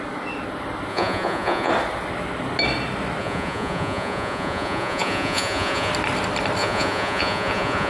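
A stirring rod clinking against the crucible and cup of a mini induction melting furnace: a quick run of about five sharp knocks around one and a half to two and a half seconds in, then lighter scattered ticks, over a steady background hum.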